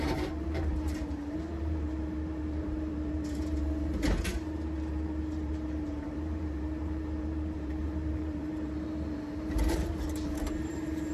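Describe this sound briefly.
Heavy excavating machine's engine running steadily with a constant hum and low rumble, broken by a few sharp knocks or clanks.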